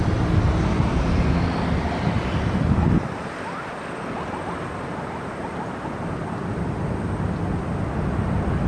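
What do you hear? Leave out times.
Jet engine rumble of a Boeing 787-8 airliner on landing approach, heard as a low, steady noise.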